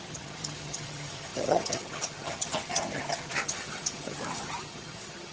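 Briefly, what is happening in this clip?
Dogs running up close on a grassy path.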